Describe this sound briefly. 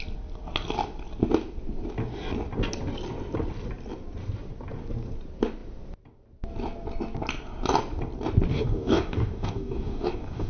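Close-miked eating: biting into crispy-coated fried chicken and chewing it with rice, with crunching and wet mouth sounds.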